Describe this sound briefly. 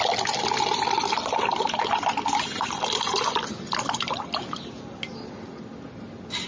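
Water pouring from a tipped aluminium can into a drinking glass, splashing and gurgling as the glass fills, with a ringing tone from the glass.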